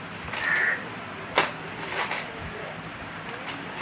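Metal earrings clinking and clicking as they are handled: a short high chink just under a second in, a sharp click about one and a half seconds in, then a few lighter clicks.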